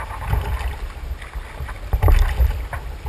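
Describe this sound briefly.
Water lapping and slapping against the plastic hull of a Hobie fishing kayak over a constant low rumble, with scattered knocks.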